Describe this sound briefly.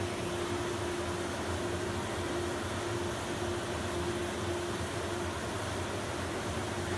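Car-wash blower dryer running: a loud, steady rush of air with a constant hum from the fan motors as a car moves out beneath the nozzles.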